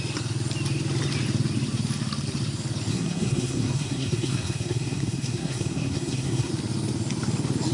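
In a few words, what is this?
motor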